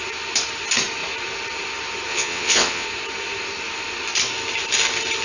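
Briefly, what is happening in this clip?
TIG welding arc tacking thin steel tubing with the welder set between 50 and 65 amps.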